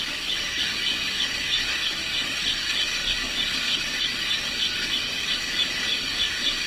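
Red-breasted nuthatch calling over and over, a fast, even run of short high notes about four a second, over a steady hiss.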